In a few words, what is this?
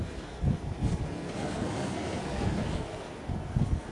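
waves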